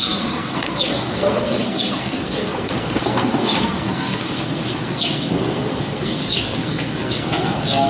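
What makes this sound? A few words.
bird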